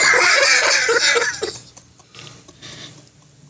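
A group of people laughing, loud and pulsing for about two seconds, then dying down to faint chuckles.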